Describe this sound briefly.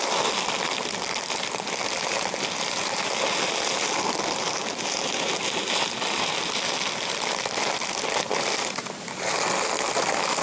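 Fingertips rubbing and crinkling tissue paper: a faint, continuous crackling rustle with a few brief pauses.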